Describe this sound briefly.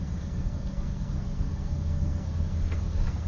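Motorhome driving along, heard from inside the cab: a steady low rumble of engine and road noise.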